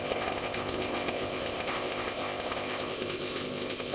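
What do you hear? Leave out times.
Small engine of a kids' Chinese ATV running under way, its revs rising and falling as the throttle opens and eases off.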